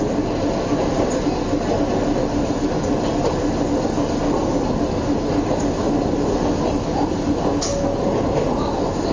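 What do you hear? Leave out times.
Ohmi Railway MoHa 220-series electric car running at speed, heard from inside the car: wheels rumbling on the track under the steady hum of its nose-suspended (tsurikake) traction motors and gears.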